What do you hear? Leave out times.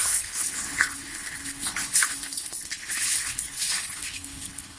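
Fried eggs sizzling in a frying pan while a spatula scrapes and pushes under them to free them where they have stuck to the pan.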